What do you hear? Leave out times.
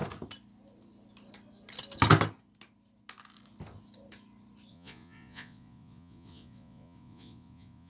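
Handling noise from craft work: a plastic tube cut from a network cable being worked onto a wire with pliers.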